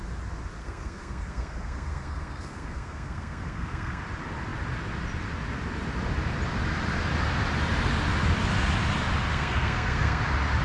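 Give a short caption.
Distant road traffic heard across open water: a low rumble with tyre hiss.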